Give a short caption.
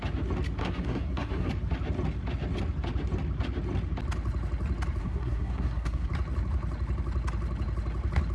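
Vintage stationary engines running: a steady low chugging with many sharp ticks scattered through it.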